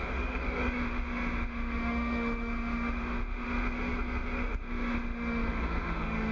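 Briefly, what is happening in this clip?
2006 Suzuki GSX-R600's inline-four engine through a Two Brothers aftermarket exhaust, under way on a motorcycle.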